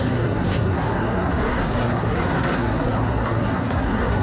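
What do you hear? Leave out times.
Steady low machinery hum aboard a drilling ship, with a few light clicks from handling sediment core samples.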